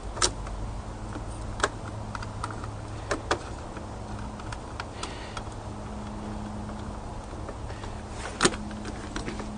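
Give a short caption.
Scattered small metallic clicks and taps of hand tools, a nut driver and spanner, working the nut-and-bolt mounting of a finned motorcycle regulator/rectifier.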